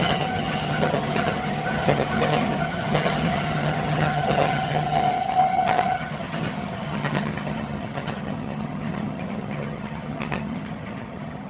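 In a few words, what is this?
level crossing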